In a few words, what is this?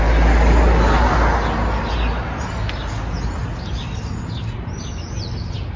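birds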